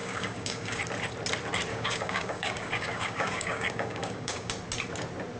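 Seafood in tomato sauce sizzling in a hot sauté pan on a gas burner, with a spoon stirring and clicking against the pan; quick crackles and clicks come through a steady hiss, over a low hum.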